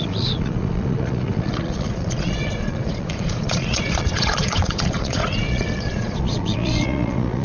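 Cats meowing several times with short high meows, while water from a plastic bottle glugs and splashes into a plastic tub for a second or two about four seconds in.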